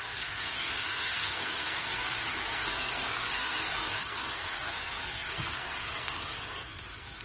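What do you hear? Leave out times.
Food sizzling as it fries in a pan: bitter melon, pork, tofu and chikuwa.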